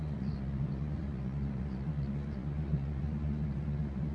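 Steady low drone of an airliner cabin in cruise flight: engine and airflow noise heard inside a Qantas Airbus A380.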